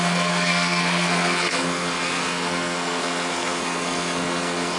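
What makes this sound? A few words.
stepper motor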